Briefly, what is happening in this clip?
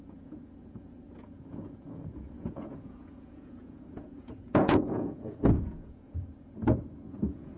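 Seatbelt being unbuckled in a patrol car's hard plastic rear seat.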